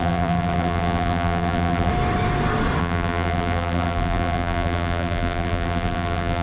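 Cotton candy vending machine's spinner head running at speed: a steady high whine over a constant rushing noise. Right at the end the whine starts to drop in pitch as the spinner winds down at the end of the spin.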